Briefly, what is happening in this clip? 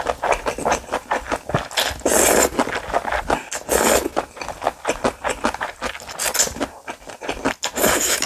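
Close-miked eating sounds: buckwheat cold noodles slurped in short bursts, with chewing and crunching of the noodles, pork galbi and radish in between.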